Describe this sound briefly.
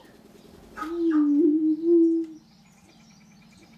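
Male greater prairie chickens displaying.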